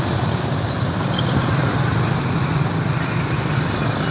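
Boat's 20 hp Honda engine running steadily under way, a constant low drone with the rush of water and air over it.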